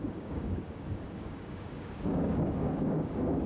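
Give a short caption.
Thunder rumbling.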